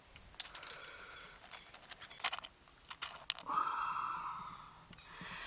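Cooked clam shells clicking and clinking against each other and the pan as they are picked out by hand, a few sharp clicks in the first half. A longer noisy sound follows about three and a half seconds in and again near the end.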